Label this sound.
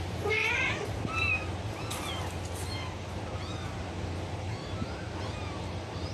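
kitten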